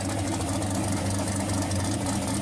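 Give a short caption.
The V8 engine of a 1967 Chevrolet Camaro SS running at idle and low speed as the car creeps past and drives off, a steady rumble.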